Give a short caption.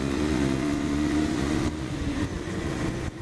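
Honda CBR125R's single-cylinder engine running at a steady cruise.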